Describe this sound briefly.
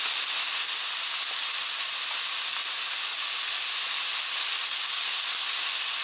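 Thin-sliced pork sizzling steadily in a dry nonstick frying pan, cooking without oil.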